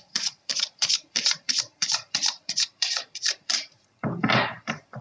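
A tarot deck being shuffled by hand: a quick, even run of short card strokes, about three a second, then a longer, louder rustle of the cards about four seconds in.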